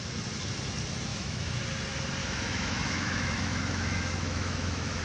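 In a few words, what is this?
engine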